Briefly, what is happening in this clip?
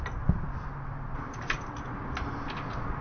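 Scattered light metallic clicks and ticks of an 11 mm socket and extension unscrewing a BMW N52 intake manifold bolt by hand.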